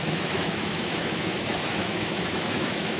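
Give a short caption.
Steady, even rushing of running water.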